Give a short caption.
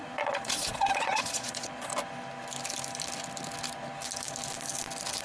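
Metallised plastic wrapper of a chocolate wafer bar crinkling and tearing as hands open it.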